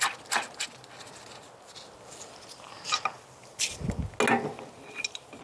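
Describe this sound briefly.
Light clicks and taps of hand and tool on a hydraulic hose fitting as it is threaded and snugged back onto a mini excavator's boom.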